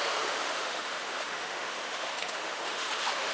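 Small sea waves washing against breakwater rocks: a steady soft hiss, with a few faint ticks.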